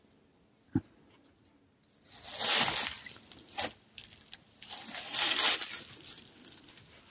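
Dry leaves rustling and crunching in two swells, each about a second and a half long, after a single faint click about half a second in.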